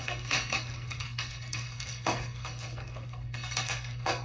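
Plastic magnetic building tiles clicking and clacking as they are picked up, set down and snapped together. The clicks come singly and irregularly, the sharpest about half a second in and a quick cluster near four seconds.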